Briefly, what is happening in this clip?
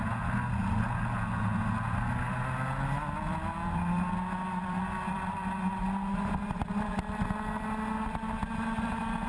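Rotax Max Senior 125 cc single-cylinder two-stroke kart engine heard close up at racing speed. Its pitch drops as the driver lifts into corners and climbs again on the exits, several times over.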